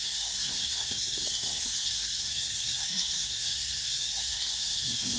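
Steady chorus of insects, a continuous high-pitched hiss that does not change.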